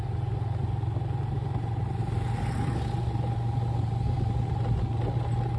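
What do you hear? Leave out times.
Motorcycle engine running steadily while riding along a road.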